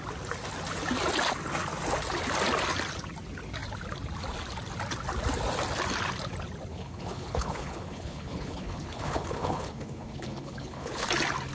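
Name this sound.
waves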